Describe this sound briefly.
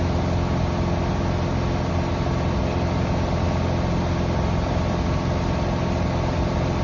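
Small aircraft's piston engine and propeller running steadily at cruise, heard from inside the cabin: a constant hum made of many steady tones, unchanging in pitch and loudness.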